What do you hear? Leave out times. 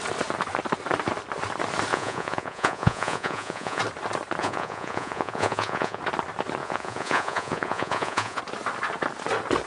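Dense crackling and rustling of camping gear (bags and a foil mat) being unpacked and moved by hand on a tent floor.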